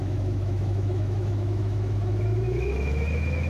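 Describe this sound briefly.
Airboat engine and propeller running with a deep steady hum.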